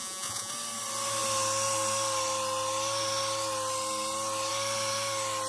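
Pneumatic random orbital sander running steadily with a high whine as its 100-grit pad is pressed onto a wooden chair seat, sanding off dried glue; the pitch dips slightly about half a second in, then holds.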